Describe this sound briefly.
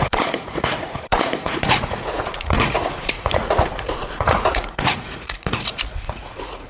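Pistol shots fired at an irregular pace through a stage, some in quick strings of two to four, with fainter pops and clicks in between.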